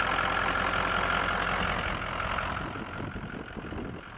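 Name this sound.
diesel engine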